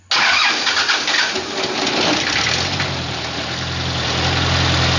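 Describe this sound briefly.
Mitsubishi 4D30 four-cylinder diesel engine of an open-frame 30 kVA generator set starting: a first burst of noise dies away.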